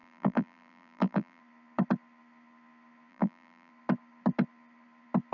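Computer mouse clicking while paging through slides: sharp clicks, mostly in quick pairs, at uneven gaps, about seven times. A faint steady electrical hum sits underneath.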